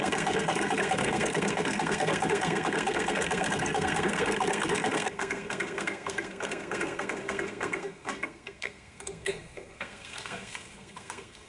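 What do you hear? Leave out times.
Antique hand-crank Singer sewing machine stitching with a rapid, dense ticking.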